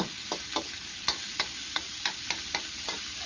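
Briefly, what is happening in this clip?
Pork and water spinach stems sizzling as they are stir-fried in a pan, with a steady hiss.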